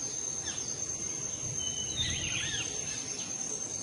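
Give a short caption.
Looped nature ambience: a steady high insect trill with scattered short bird chirps and calls.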